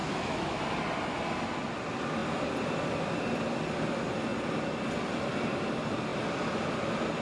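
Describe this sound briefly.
Steady airport ramp noise: a continuous roar from jet engines and auxiliary power units of parked and taxiing airliners.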